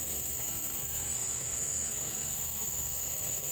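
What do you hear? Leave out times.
Steady outdoor background noise.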